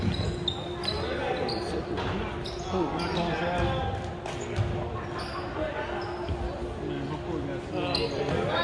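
Basketball bouncing on a hardwood gym floor as players dribble, with a scattering of short knocks and the voices of players and spectators, echoing in a large gym hall.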